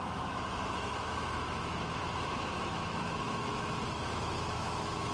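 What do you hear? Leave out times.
Freightliner Class 66 diesel locomotive's two-stroke V12 engine running as it passes.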